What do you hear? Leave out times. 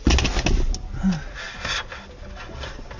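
Handling noise from thick welding cables and wiring being worked into a vehicle dash: scattered rustling with irregular knocks and thumps.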